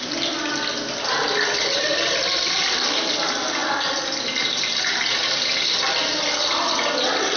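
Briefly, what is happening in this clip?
Hot oil sizzling steadily as pieces of food deep-fry in a pan, with a few metal clinks as the slotted spoon and wire strainer lift them out.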